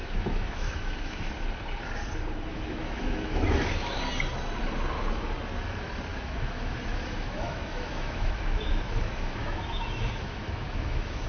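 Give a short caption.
City street traffic: a steady rumble of passing cars and other motor vehicles.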